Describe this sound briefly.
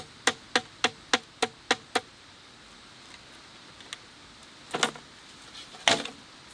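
Machete chopping into a green bamboo pole.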